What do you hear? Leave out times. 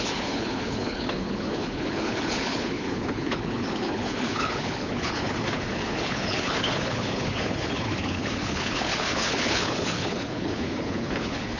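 Double-stack container freight train of well cars rolling past close by at speed: a steady roar of steel wheels on the rails, with clicks over the rail joints and a faint high wheel squeal at times.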